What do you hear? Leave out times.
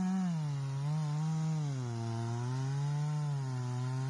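Two-stroke chainsaw with a long bar, about 70 cm, cutting into the base of a large tree trunk at full throttle. Its engine pitch wavers up and down continuously as it works through the cut.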